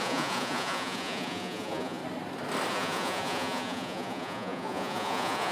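Busy city street ambience: a steady wash of traffic with a murmur of voices from passers-by.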